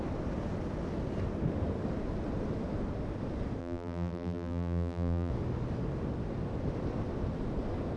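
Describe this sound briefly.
Rough surf and breaking waves in a steady wash, with wind buffeting the microphone.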